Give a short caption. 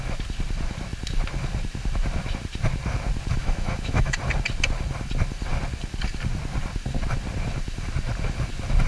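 Footsteps of a person walking up a dirt woodland path and earth steps.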